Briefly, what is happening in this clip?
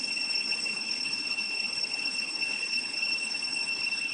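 Steady, unbroken high-pitched drone of insects, most likely cicadas or crickets, holding one pitch throughout.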